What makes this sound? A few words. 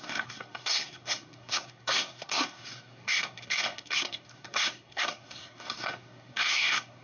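paper cutting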